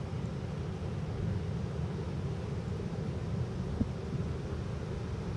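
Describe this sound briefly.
Steady low drone of an inland motor tanker's diesel engine under way, mixed with the wash of water along its hull.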